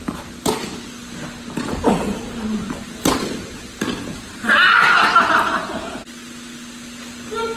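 Tennis balls struck by rackets in a doubles rally: sharp single hits about half a second in and three seconds in, and again near the end. About four and a half seconds in, a loud, brief burst of a player's voice.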